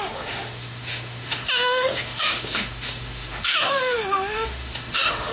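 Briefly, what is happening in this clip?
Cavachon puppy whining in excitement: about six drawn-out, high cries, each sliding down in pitch, with short clicks between them.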